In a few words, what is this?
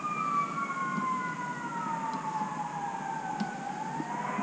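siren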